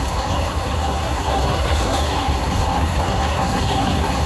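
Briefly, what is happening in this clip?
Loaded freight hopper wagons rolling past at speed close by: a steady, loud rumble of steel wheels on rail with clickety-clack over the joints and a steady whine running through it.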